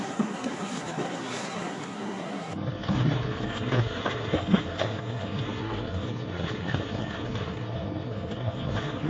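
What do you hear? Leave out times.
A hooked fish thrashing and splashing at the water's surface beside the boat, over a steady rush of wind and water noise.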